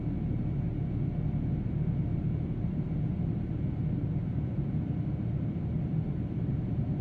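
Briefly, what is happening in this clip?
Steady cabin noise of a Boeing 787-9 in its climb after takeoff: a low, even rumble of the Rolls-Royce Trent 1000 turbofans and rushing air, heard from inside the cabin, with a few faint steady tones above it.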